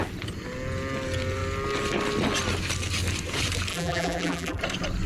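A sheep bleats once, a long steady call starting about half a second in and lasting about two seconds. Scattered sharp clicks and rattles come from the harness clips and buckles being fastened.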